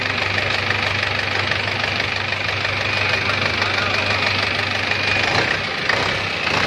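Four-wheel paddy tractor's engine running steadily, just started for a test run after its cracked lower engine block was welded.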